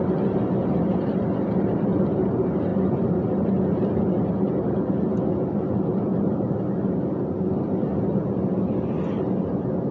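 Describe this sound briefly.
Dump truck engine droning at a steady pitch, with road noise, while cruising at a constant speed.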